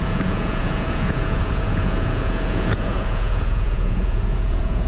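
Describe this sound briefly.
Tour helicopter in cruise flight heard from inside the cabin: loud, steady rotor and turbine noise with a heavy low drone and a thin steady tone above it.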